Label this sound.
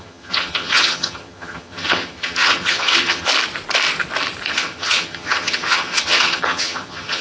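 cat eating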